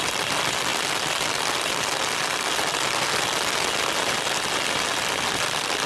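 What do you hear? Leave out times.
Heavy rain falling steadily, mixed with the jet engines of an Airbus A320-232 on final approach and landing, with a thin steady high whine running through.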